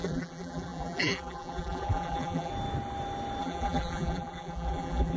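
Steady engine whine from an aircraft on the airfield under a rumble of wind on the microphone, with one sharp click about a second in.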